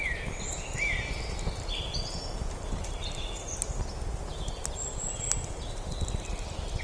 Voverynė, Lithuania, small fireplace
quarantine walk into wood. little fireplace in the evening
9 April 2020, 19:30